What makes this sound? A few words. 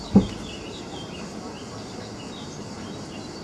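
birds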